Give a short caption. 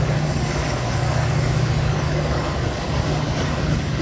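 Diesel train passing at close range.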